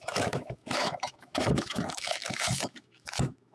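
Plastic wrapping on a trading-card pack or box being cut open with a blade and torn, in a run of irregular crinkles and rips.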